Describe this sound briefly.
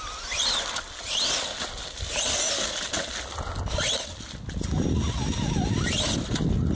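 RC Clodbuster monster truck's twin electric motors and gearboxes whining at a high pitch, rising and falling with the throttle.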